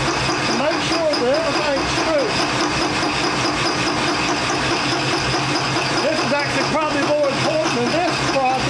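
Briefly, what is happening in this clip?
Vertical milling machine running steadily with a fly cutter taking a light skim cut, about ten thousandths, across the top of a welded tool block to clean it up.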